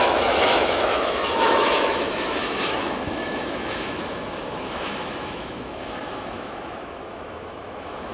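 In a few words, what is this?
jet engine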